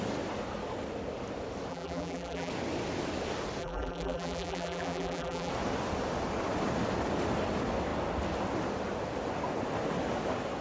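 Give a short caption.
Ocean waves breaking and washing, with wind buffeting the microphone.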